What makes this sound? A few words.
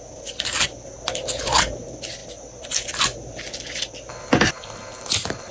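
slime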